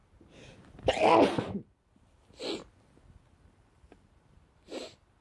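A man's allergic sneeze: a rising in-breath, then one loud sneeze about half a second in. Two shorter, quieter bursts of breath follow, about two and four seconds later.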